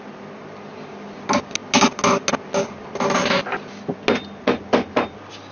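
Wooden wedge being tapped home into the slotted end of a small brass hammer's wooden handle: about a dozen sharp knocks over some four seconds, starting about a second in, with a short rasp in the middle.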